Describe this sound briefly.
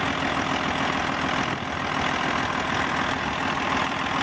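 2003 Detroit Diesel Series 60 12.7-litre inline-six turbo diesel starting up.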